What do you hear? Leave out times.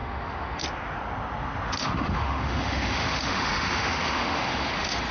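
Freeway traffic noise, cars swelling past one after another, with some wind on the microphone.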